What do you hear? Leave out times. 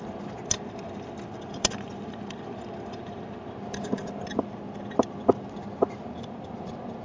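Scattered light metal clicks and taps, about a dozen spread unevenly with quiet between them, as a metal spacer block is handled and fitted against a CNC router's spindle carriage, its alignment pins and bolts being set in place.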